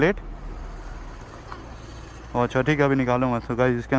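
A man talking, broken for about two seconds by steady background road-traffic noise.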